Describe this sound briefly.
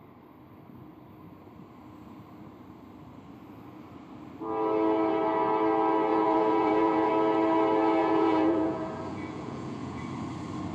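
Freight train of tank cars rolling past, a steady rumble that grows louder, while a locomotive air horn sounds a chord in two long blasts.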